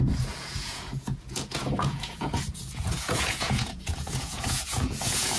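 A hardcover notebook handled on a desk: paper rustling as its pages are opened and pressed flat, with many small knocks and taps, the loudest near the start.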